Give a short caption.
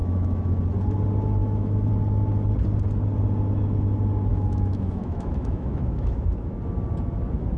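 Jeep Cherokee XJ engine droning steadily while the vehicle climbs a winding mountain road, heard from inside the cabin with low road rumble. The engine note steps down and back up in pitch several times as the engine speed changes.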